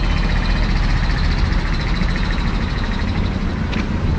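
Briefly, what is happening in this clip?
Street traffic.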